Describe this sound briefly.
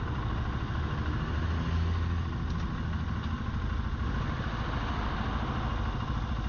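Small 125cc single-cylinder engine of an Archive Motor AM60 cafe racer idling steadily while the bike stands still, with a few brief swells in its note.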